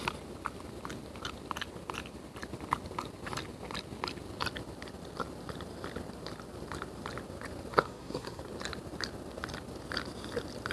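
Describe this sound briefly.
A French bulldog chewing a pecan: a long run of small, faint, irregular crunches.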